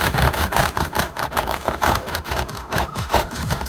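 A knife sawing through the crisp crust of a freshly baked loaf of homemade bread: a rapid, irregular run of crackling, scraping clicks.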